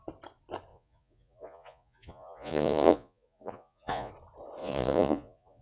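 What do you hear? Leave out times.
Close-up eating sounds.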